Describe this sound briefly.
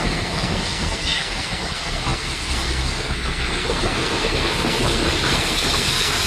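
Wind buffeting the microphone.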